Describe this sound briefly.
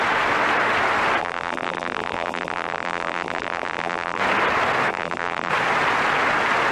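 Concert audience applauding steadily after the first movement of a trumpet concerto, heard off a radio broadcast recorded on cassette.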